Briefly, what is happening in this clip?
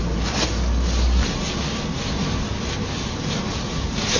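Gloved fingertips rubbing and scratching through hair against the scalp in a quick run of soft, scratchy strokes.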